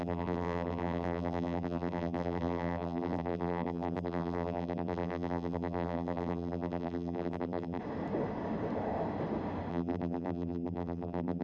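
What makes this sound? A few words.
train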